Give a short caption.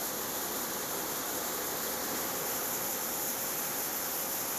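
Tractor-driven New Malwa thresher running steadily while threshing pearl millet (bajra): a loud continuous mechanical din with a steady hum, together with the rush of grain and chaff through the machine.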